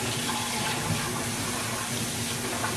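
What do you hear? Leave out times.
Kitchen faucet running hard into the sink, rinsing out an emptied chicken-liver container.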